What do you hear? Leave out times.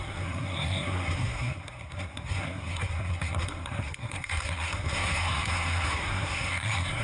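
Dirt bike engine running as it is ridden, the engine note rising and falling with a few brief dips, heard from a helmet-mounted camera with wind rushing over the microphone.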